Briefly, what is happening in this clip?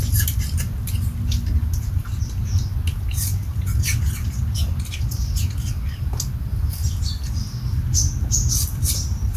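Scattered small, sharp clicks and smacks of two macaques chewing soft fruit, with bananas being peeled by hand, over a low steady hum.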